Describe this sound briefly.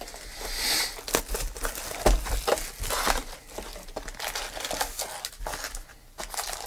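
A cardboard trading-card box being torn open and its wrapped card packs crinkling and rustling as they are pulled out and handled, with many short crackles and a few longer tearing stretches.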